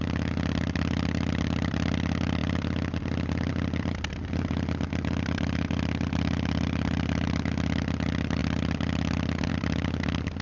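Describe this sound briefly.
Harley-Davidson Forty-Eight's 1200 cc V-twin running loud through Vance & Hines exhausts while riding.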